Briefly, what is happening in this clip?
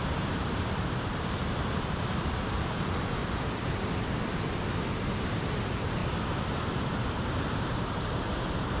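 Fast river rushing over whitewater rapids: a steady, loud rush of water.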